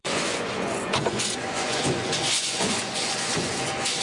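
Steel roll-forming plant floor noise: machinery running steadily, with light clicks and clatter of steel strip being handled. It starts abruptly after a moment of silence.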